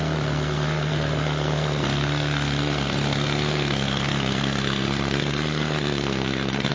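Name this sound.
motorcycle engine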